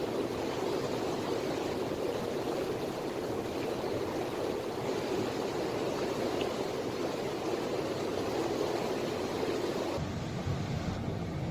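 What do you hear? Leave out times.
Fast-flowing river water rushing in a steady, loud noise.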